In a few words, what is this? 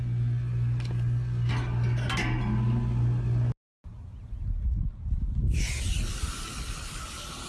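air conditioner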